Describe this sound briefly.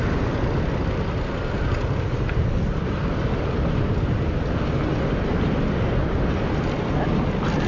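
Steady wind and road noise from riding an electric cargo bike over wet asphalt. It is picked up by a GoPro microphone muffled under a foam Windslayer wind cover, so it comes through mostly as a low rumble.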